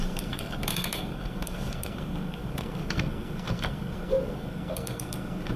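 Computer keyboard and mouse clicks as Blender shortcuts are pressed: scattered sharp taps, with quick runs of several keys about half a second in and again near the end, over a low steady hum.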